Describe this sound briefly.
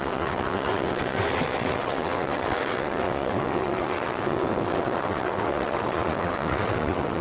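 Volvo EC480D L crawler excavator's diesel engine working steadily as it digs and loads, with wind on the microphone.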